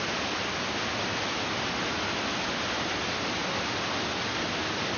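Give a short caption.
Steady rush of a waterfall: water pouring down many thin cascades over rock ledges.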